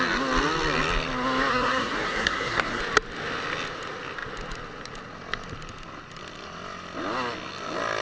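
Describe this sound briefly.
Kawasaki KX125 two-stroke motocross engine revving up and down through the gears under race throttle, its pitch repeatedly climbing and dropping, heard from a camera mounted on the bike with wind noise.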